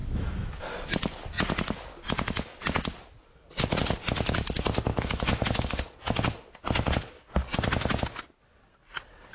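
Kalashnikov-type assault rifle firing on full automatic in bursts: several short bursts, then a long burst of about two seconds starting about three and a half seconds in, then more short bursts. Near the end comes a lull broken by a single shot.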